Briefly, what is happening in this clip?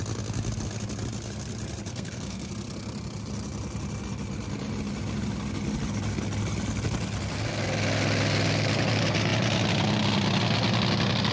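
Top Fuel dragster's supercharged, nitromethane-burning V8 running steadily at idle.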